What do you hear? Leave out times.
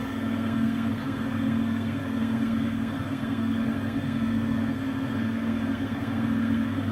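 Steady low electrical hum with a fan-like hiss from a powered-up ZSK industrial embroidery machine standing still.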